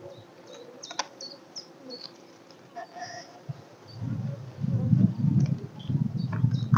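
Honeybees buzzing in an open top bar hive, a low, uneven hum that grows louder over the last few seconds, with faint clicks and a light knock of the wooden top bars being shifted.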